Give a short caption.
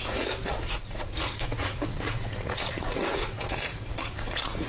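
Close-miked eating: chewing and crunchy bites of pizza crust and noodles, with many small wet mouth clicks. A steady low electrical hum runs underneath.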